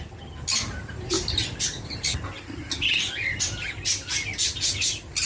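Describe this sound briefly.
Caged budgerigars chattering in quick runs of short chirps that come and go, mixed with wing flapping and sharp scratchy clicks.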